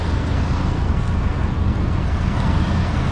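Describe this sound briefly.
Steady low rumble of a heavy diesel engine running close by, from a concrete mixer truck, mixed with passing road traffic.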